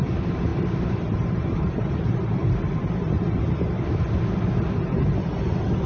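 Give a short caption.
Steady low rumble of road and engine noise inside a moving car's cabin.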